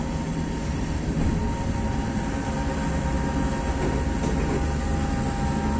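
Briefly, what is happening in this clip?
Fuel-station dispenser pump running during filling: a steady mechanical hum with a thin whine on top.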